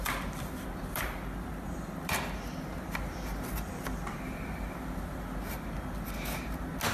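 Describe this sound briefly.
Plastic card worked along the seam of an Acer Aspire E5-573G laptop's plastic case, with a handful of sharp clicks as the case's snap clips pop loose.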